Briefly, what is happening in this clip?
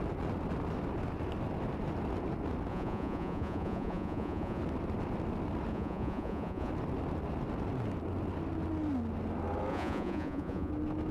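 Motorcycle engine and wind rush heard from the rider's helmet while riding at speed.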